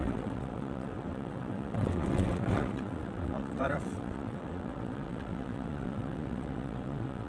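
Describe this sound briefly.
Car cabin noise while driving: steady engine hum and tyre and road rumble.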